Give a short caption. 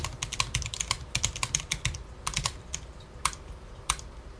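Fast touch-typing on a Cherry MX 10.0N RGB low-profile mechanical keyboard with MX Low Profile Speed switches.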